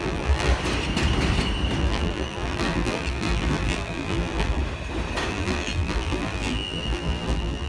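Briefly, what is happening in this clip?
R160A-1 New York City subway train approaching on elevated track and passing close alongside the platform.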